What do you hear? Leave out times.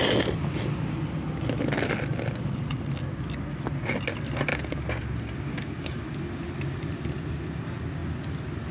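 Cats crunching dry kibble close up, heard as scattered small crackling clicks over a steady low rumble.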